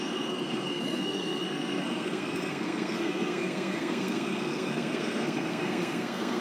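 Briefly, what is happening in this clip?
R160 subway train pulling alongside an underground platform.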